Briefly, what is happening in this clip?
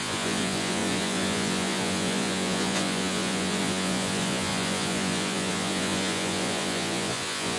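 Tracked bulldozer's diesel engine running with a steady low hum, under a loud, even hiss.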